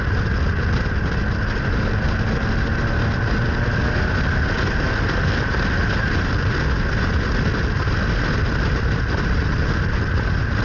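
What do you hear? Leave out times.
Steady rush of wind and road noise on an action camera mounted outside a car driving at speed, with the car's engine faint beneath it.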